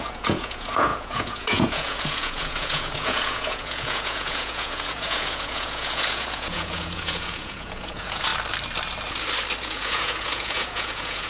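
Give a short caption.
Plastic crinkling and rustling from handling food with a disposable plastic glove.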